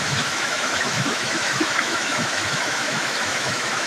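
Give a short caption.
Steady rush of a small river cascade pouring over rocks.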